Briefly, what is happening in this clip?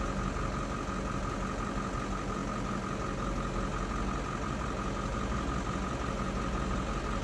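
Vehicle engine idling steadily, heard from inside a vehicle's cab.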